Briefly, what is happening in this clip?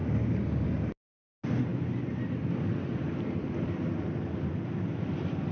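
Motorboat engine humming steadily under a wash of water rushing past the hull and wind on the microphone.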